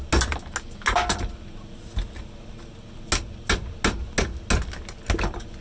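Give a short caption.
A hammer striking the motor of a Henry vacuum cleaner, smashing the housing apart to free the copper-wound rotor.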